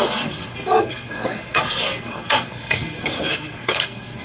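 A spatula scraping and stirring through a wet coconut-milk stew of shrimp, squash and long beans in a pan, in uneven strokes about once a second.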